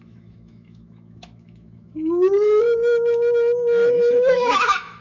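A man's long, high-pitched vocal wail: it starts about two seconds in, slides up and is held on one note for nearly three seconds, then breaks into laughter.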